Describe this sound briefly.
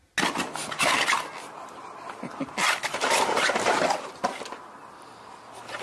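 Repeated bursts of clattering and rattling, hard objects knocked about.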